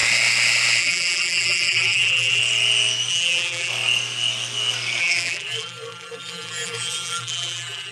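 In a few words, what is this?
toy helicopter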